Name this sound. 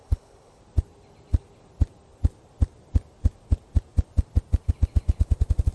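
nature sounds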